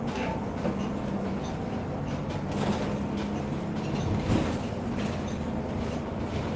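Interior of a moving city bus: steady engine drone and road noise, with occasional short clatters.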